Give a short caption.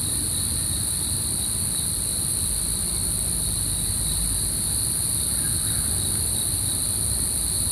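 A steady, high-pitched chorus of crickets chirping.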